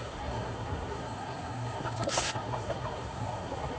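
Domestic hens clucking softly, with a short, high rustle a little past halfway.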